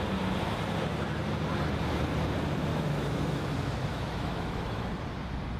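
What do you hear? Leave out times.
Road traffic at a roundabout, with a MAN heavy-haulage tractor unit's diesel engine pulling a long low-loader trailer past.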